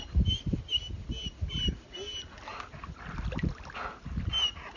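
Short, high peeping calls repeated about twice a second, pausing in the middle and starting again near the end, over irregular low thumps and rustling.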